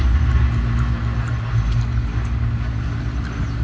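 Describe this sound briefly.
Traffic on a seafront road and tramway.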